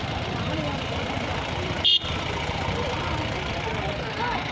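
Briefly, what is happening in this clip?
Many people talking and calling out at once over a truck engine running steadily.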